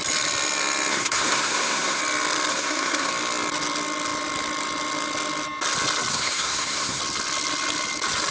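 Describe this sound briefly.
Pneumatic air tool running at full speed with a steady high whine.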